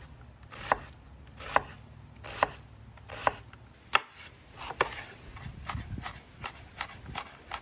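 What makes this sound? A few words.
knife chopping, griddle sizzle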